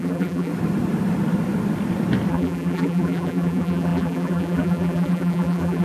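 Steady low hum of engine and road noise inside a slowly moving car's cabin.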